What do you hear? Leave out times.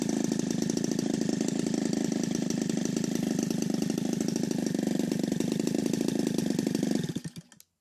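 Evolution 45 cc single-cylinder two-stroke gasoline model-aircraft engine with a CH CDI ignition, turning a 22x8 wooden propeller.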